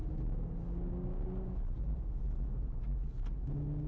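Nissan Fairlady Z NISMO's twin-turbo V6 being driven hard on track, with a deep rumble. Its note rises as the car accelerates in the first second or so, eases off, then rises again near the end.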